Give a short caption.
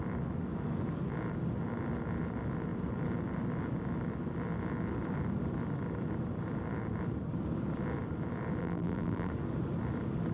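Truck engine and road noise heard from inside the cab while driving at a steady speed: a constant low drone.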